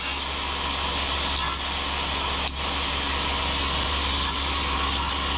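Table saw motor running steadily with the circular blade spinning free, a continuous low hum with no cut being made.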